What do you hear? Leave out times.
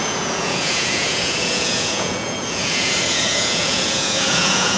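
Metal squealing and whining from a guillotine paper cutter while its knife is being fitted.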